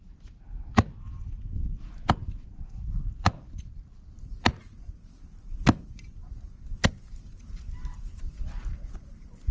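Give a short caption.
An axe chopping down into the roots and packed dirt at the base of a big tree stump.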